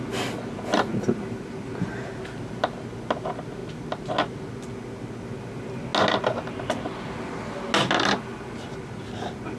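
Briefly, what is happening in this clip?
Small hard objects clicking and clattering on a hard surface: scattered single clicks.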